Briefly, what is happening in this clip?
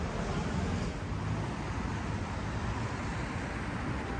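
Steady road-traffic noise from a busy city street, with passers-by talking in the background.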